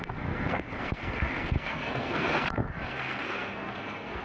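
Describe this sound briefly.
Rushing water and wind buffeting the microphone on a ride down a racing water slide.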